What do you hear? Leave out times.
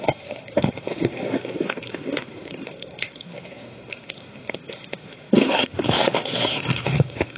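Close-up eating sounds: crumbly shortbread coated in chocolate spread being bitten, crunched and chewed, with many small crackles and clicks.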